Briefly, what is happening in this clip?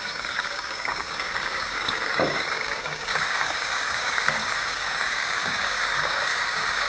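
Boiled quail eggs sizzling and crackling as they fry in hot oil.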